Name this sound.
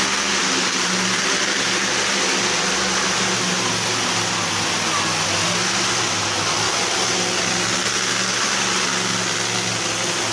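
monster truck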